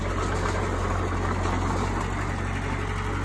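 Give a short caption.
Diesel engine of heavy earthmoving equipment running steadily.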